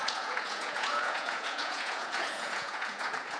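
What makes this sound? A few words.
crowd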